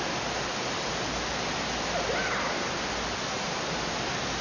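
Steady rushing of water at a swimming pool, with a faint voice briefly heard about two seconds in.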